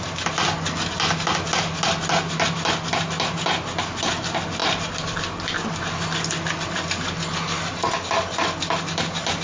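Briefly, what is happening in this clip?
A block of marzipan being grated on a flat stainless-steel grater.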